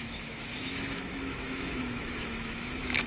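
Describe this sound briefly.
Jet ski engine running at a steady cruising speed, its hum holding one pitch with small dips, under a constant rush of water and wind.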